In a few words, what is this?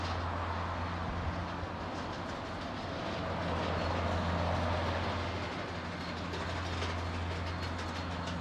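road traffic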